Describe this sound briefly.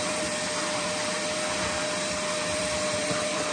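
Vacuum cleaner running steadily with a constant hum.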